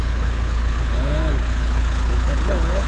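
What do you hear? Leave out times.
A steady low rumble runs throughout.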